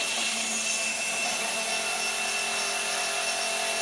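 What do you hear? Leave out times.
Electric motors of a gyroscopic inertial thruster running with a steady whine and hum.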